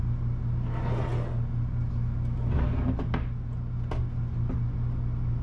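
A steady low hum, with scrapes and a few metal clunks as a rear suspension assembly (strut, knuckle and A-arm) is shifted and turned over on a steel workbench.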